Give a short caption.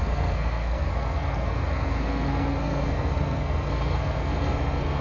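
John Deere 8430 tractor's six-cylinder diesel engine running steadily while the tractor drives on the road.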